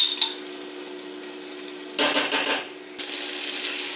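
A spoon clinking against a glass jar and a pot as minced garlic is scooped into melted butter, with a louder clatter about two seconds in; from about three seconds in the garlic sizzles steadily in the hot butter.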